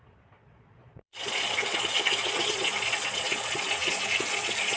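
Katla fish pieces frying in hot oil in a wok, sizzling steadily. The sizzle starts suddenly about a second in.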